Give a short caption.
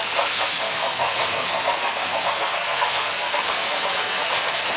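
Märklin model trains running on the layout's metal track: a steady whir of wheels and motors.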